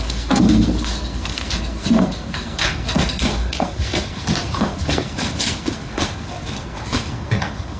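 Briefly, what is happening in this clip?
A child's running footsteps in slide sandals on foam mats and concrete.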